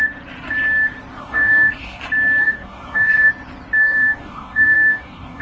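Vehicle backup alarm beeping at one steady high pitch, about one short beep every 0.8 seconds. A faint, steady low engine hum runs underneath.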